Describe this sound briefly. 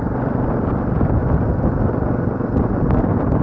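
Off-road motorcycle engine running steadily while the bike is ridden over a rough, stony track, heard close from the bike being ridden.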